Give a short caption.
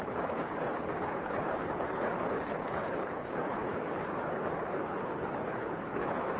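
Steady wind rush over a helmet-mounted camera on a sport motorcycle riding at road speed, with a low engine drone underneath.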